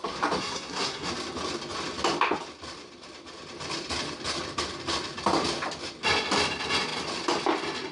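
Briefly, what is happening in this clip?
Foosball table in play: rapid clatter and knocking of the spun metal rods, plastic players striking the ball, and the ball banging against the wooden table walls.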